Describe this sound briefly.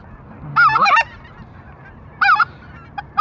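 Geese honking and clucking, many calls overlapping in quick bursts with short gaps between them.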